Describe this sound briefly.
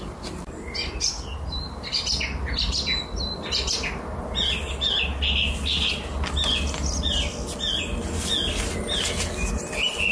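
Small songbirds chirping and singing, short repeated trilling phrases coming again and again, over a low steady rumble.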